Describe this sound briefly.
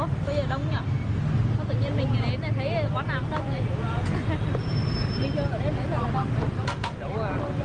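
Steady street-traffic rumble, with people talking in the background.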